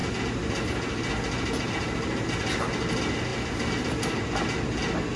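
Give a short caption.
Steady hum and rush of a running shop heater, with a couple of faint taps as the camshaft is eased into the small-block Chevy 350's cam bearings.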